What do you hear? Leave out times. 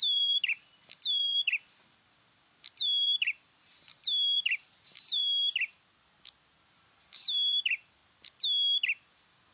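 Bird-lure recording of the prenjak kepala merah ('red-headed prenjak'), its 'tirr tiirr' call repeated over and over.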